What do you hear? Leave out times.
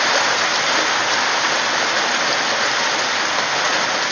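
Heavy rain mixed with hail falling steadily, an even dense hiss that holds at the same level throughout.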